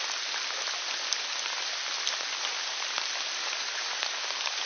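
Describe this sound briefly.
Steady rain falling, an even hiss of drops with scattered sharper drop ticks now and then.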